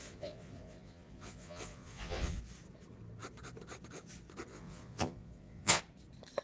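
Graphite pencil scratching on paper in short, irregular sketching strokes, with a couple of sharper, louder strokes about two-thirds of the way through.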